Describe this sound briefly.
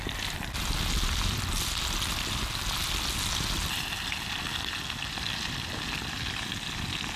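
Bite-sized walleye pieces coated in corn flour deep frying in a pot of hot lard.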